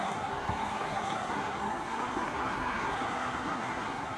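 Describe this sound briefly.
Road traffic: cars passing one after another, each swelling and fading.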